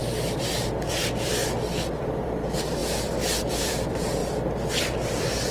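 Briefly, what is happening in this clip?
Hands rubbing and smoothing over folded patterned paper to press a glued seam down.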